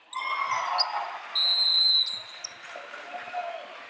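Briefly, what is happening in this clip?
Live gym sound from a high school basketball game: crowd voices and cheering, with basketball bounces and short sharp clicks of play on the court.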